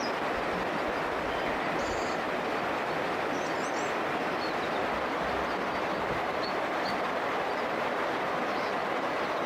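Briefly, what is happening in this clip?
Steady rush of a flowing river, with faint short bird chirps now and then.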